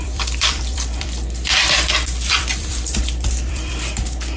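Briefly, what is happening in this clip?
Hands massaging a spice rub into a raw salmon fillet on a plastic cutting board: a few short, soft squishing and rubbing noises scattered through.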